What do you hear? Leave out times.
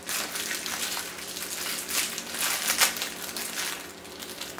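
Thin clear plastic wrapper crinkling as a mochi squishy toy is pulled out of it by hand.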